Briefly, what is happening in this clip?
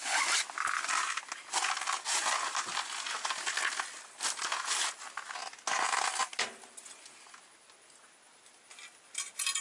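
Rustling and crinkling of winter clothing and fishing gear being handled in a small ice-fishing tent, with scattered small clicks and knocks.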